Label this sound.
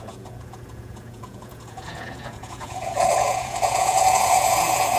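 coffee maker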